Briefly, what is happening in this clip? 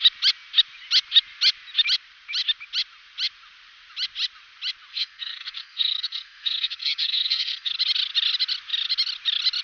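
Little terns calling: a rapid, overlapping series of short, sharp, high calls.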